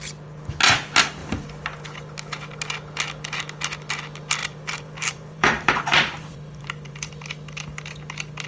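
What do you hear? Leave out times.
Parts of a TIG welding torch being taken apart and laid on a wooden desk.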